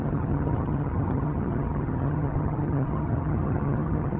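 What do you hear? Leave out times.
Steady cabin noise of an Airbus A321 airliner in flight, heard from a window seat: the engines' drone and the rush of air over the fuselage, with a low steady hum running through it.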